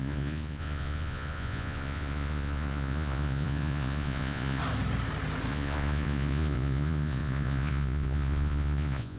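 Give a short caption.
Toyota LandCruiser Troopcarrier's engine running at a slow crawl as it drives over rock and dirt on a four-wheel-drive track, with occasional knocks from the vehicle working over the bumps.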